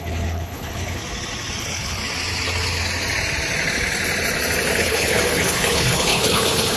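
Road traffic: a passing vehicle, its engine and tyre noise swelling and then fading over a few seconds above a steady low rumble.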